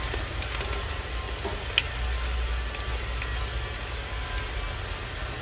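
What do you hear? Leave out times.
Battered small-shrimp fritters sizzling in hot oil in a frying pan: a steady crackling hiss with scattered sharp pops, over a steady low rumble.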